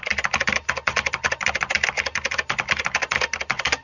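Rapid typing on a computer keyboard: a fast, uneven run of sharp key clicks that cuts off abruptly at the end.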